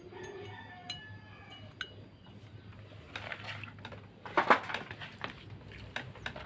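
Small metal engine parts clinking and knocking against a motorcycle cylinder head as it is handled: a few light ringing clinks, then a louder cluster of knocks about halfway through.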